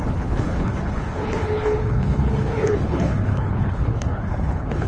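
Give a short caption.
New York City subway train (the 2 train) running, its rumble growing steadily louder, with faint regular clicking.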